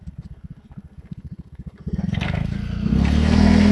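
Motorcycle engine slowing to a low idle, its separate firing strokes audible, then picking up about two seconds in and revving up as the bike accelerates, loudest near the end.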